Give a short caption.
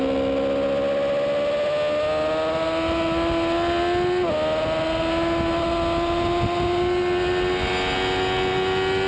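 A racing superbike's engine pulling hard at high revs, heard from on board with rushing wind noise. The pitch climbs slowly.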